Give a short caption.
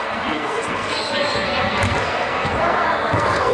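Basketball bouncing on a hardwood court amid players' voices.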